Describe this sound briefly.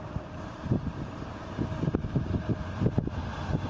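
Passenger train hauled by an EP2K electric locomotive running past at speed.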